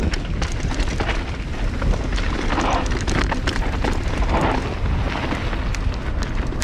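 Mountain bike ridden down a rough dirt trail: heavy wind rumble on the microphone, tyre noise and a constant clatter of rattling clicks from the bike over the bumps.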